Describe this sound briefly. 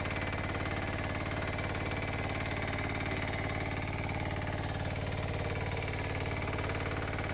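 Kama 9 hp power weeder's single-cylinder diesel engine running steadily under load as its rotary tines till the soil.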